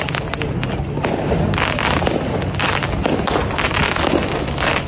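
Fireworks bursting overhead: an irregular run of sharp bangs and pops, several a second at times, with stretches of crackling from gold crackle stars.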